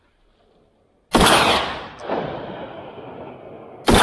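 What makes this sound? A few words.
shotgun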